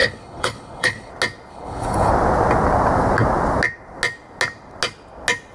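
Hammer striking a freeze plug driver to seat a new expansion plug in a small block Chevy 350's core hole. Four evenly spaced blows, a pause, then six more, each with a short metallic ring.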